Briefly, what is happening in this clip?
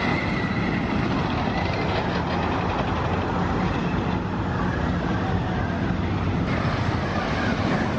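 Great Coasters International wooden roller coaster train running over its wooden track, a loud, continuous sound.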